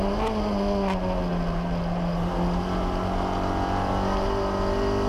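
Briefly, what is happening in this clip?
Toyota MR-S's swapped-in 2AR-FXE 2.5-litre four-cylinder engine heard from inside the cabin, running hard at high revs with its note slowly rising under acceleration.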